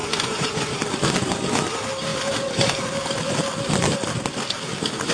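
Enduro motorcycle engine running steadily, its note stepping up about one and a half seconds in, over repeated sharp knocks and clatters from the bike on rough ground.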